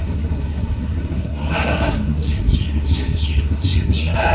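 An animal calling twice with a wavering, bleating voice, about two and a half seconds apart. Between the calls comes a quick run of about seven short, high, falling chirps, over a steady low rumble.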